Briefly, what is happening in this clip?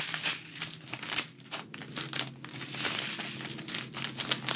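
Strips of small clear plastic diamond-painting drill bags crinkling and rustling as they are handled and turned, in irregular bursts with short pauses.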